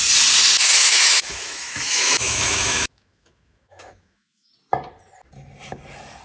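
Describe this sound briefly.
Food-preparation sounds in a series of short separate clips: thumps, knocks and rustling.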